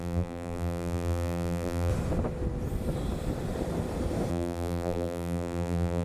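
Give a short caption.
Hydraulic pump of a Huina 580 RC hydraulic excavator running with a steady mechanical whine and rumble, the pitch dipping briefly a few times as the arm and bucket dig under load.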